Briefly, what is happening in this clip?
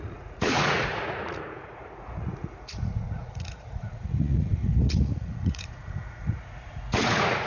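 Four shots from a reproduction .44 black-powder percussion revolver in the Colt Navy style, fired one at a time with uneven gaps.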